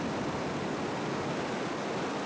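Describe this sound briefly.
Flash floodwater rushing and churning in a steady, unbroken torrent as a flooded creek surges around concrete pillars.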